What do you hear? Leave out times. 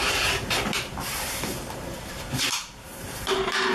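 Sewing tools and fabric handled on a cutting mat: a rotary cutter and acrylic ruler with cotton fabric.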